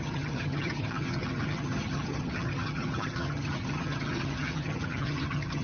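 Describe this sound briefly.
Brastemp Vantage top-load washing machine washing a load of towels: steady sloshing and splashing of water and laundry in the basket over a low, constant motor hum.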